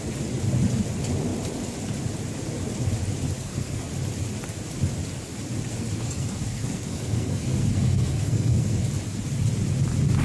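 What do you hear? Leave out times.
Thunder rumbling over steady rain.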